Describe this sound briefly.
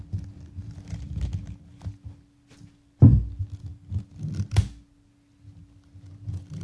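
Fabric filter wrap rustling and stretching as hands work its elastic edge down over a round pleated air filter, in irregular scuffs.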